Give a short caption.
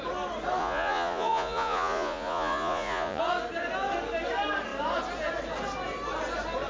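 Many overlapping voices talking and calling out at once, a steady babble of spectators around a cage fight, with no single voice standing out.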